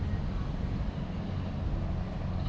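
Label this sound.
boat engine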